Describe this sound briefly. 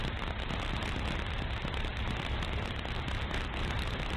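Loud, rough, continuous vehicle noise with a crackling texture, as picked up by a truck's dashcam microphone, with no distinct impacts or tones.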